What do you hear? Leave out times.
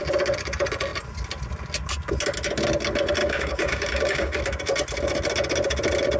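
A 1/4-inch nut driver working the two fasteners on a washing machine's control panel loose: rapid, dense clicking and rattling of tool and metal.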